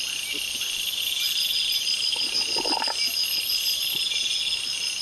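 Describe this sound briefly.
Night insects trilling in overlapping repeated phrases, high-pitched and steady.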